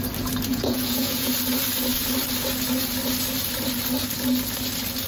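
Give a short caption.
Egg and vegetables sizzling in hot oil in a wok, with a metal wok ladle scraping and knocking against the pan several times.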